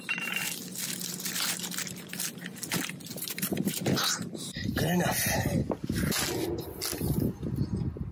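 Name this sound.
aerosol spray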